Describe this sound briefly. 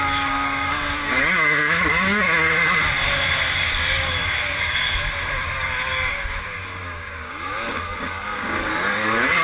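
Yamaha YZ125 two-stroke single-cylinder dirt-bike engine under hard riding, revving up in repeated bursts of throttle. Its pitch climbs and drops with each gear change.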